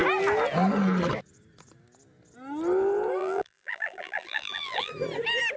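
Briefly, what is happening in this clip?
Hyenas and a lion calling during a fight: many overlapping cries that rise and fall in pitch.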